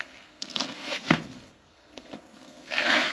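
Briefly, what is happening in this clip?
Large muck-spreader wheel being shoved and shifted into place by hand.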